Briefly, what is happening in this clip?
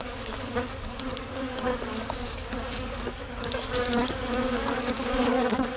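Honey bees buzzing around the microphone: a steady hum of many bees.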